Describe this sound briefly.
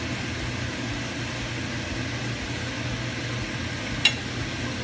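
Steady low hum and hiss of a kitchen stove while a pan of tomato sauce simmers on the gas hob.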